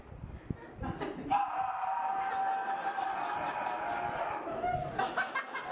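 A voice holds one long, steady cry for almost four seconds, starting about a second in. Audience laughter and scattered claps follow near the end.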